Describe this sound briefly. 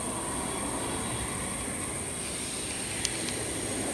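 Boeing 737-800 jet engines running with a steady low rumble as the airliner lines up on the runway.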